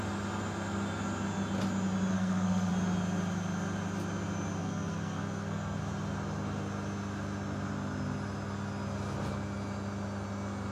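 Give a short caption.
Miele W2573 washing machine in its final spin.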